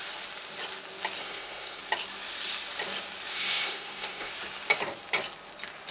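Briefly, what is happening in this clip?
Kharkol leaf paste sizzling in mustard oil in a kadai as a spatula stirs and scrapes it, with a few sharp scrapes of the spatula against the pan. The paste is being stir-fried until it turns dry.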